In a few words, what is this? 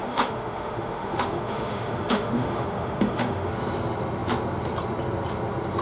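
spoon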